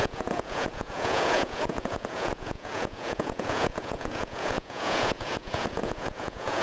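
Fireworks crackling in a dense, continuous run of sharp cracks and pops as bursts of glittering sparks go off overhead.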